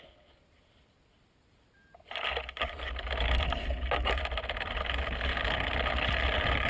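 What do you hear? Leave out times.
Wind rushing over a bike-mounted camera's microphone, with road noise from a bicycle coasting fast downhill.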